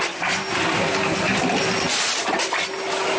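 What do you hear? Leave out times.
Rotary premade-pouch filling and sealing machine running.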